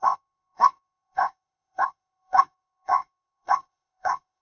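White-breasted waterhen (ruak-ruak) lure call: a short call that rises in pitch, repeated in a steady rhythm a little under twice a second, eight times, with silence between the calls.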